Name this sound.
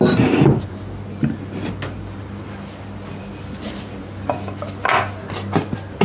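whetstone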